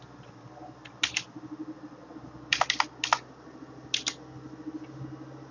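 Computer keyboard typing: short clusters of a few key clicks with pauses between them, over a faint steady low hum.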